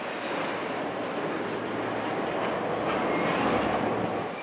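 Crude oil tank cars of a unit train rolling past, a steady rumble and rattle of steel wheels on the rails.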